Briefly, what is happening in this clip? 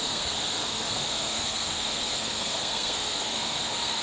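Conveyor drive machinery with a MagnaDrive magnetic coupling running at speed: a loud, steady, unchanging machine noise with a steady low hum.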